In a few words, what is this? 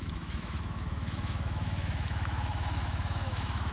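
engine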